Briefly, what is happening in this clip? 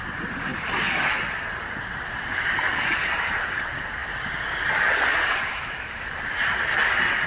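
Small wind-driven waves breaking and washing up on a sandy shore.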